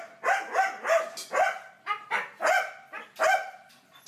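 Dogs in kennel cages barking repeatedly, about two barks a second, seven or so in a row, with the last one fainter.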